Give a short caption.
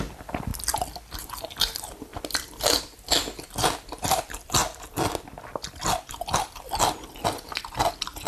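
Close-miked chewing of a mouthful of steamed mandu dumplings.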